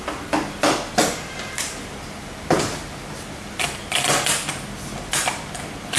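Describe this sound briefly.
Aluminium flight-style charging case being handled: about a dozen sharp clicks and knocks as the lid is closed and the case is moved about on the table.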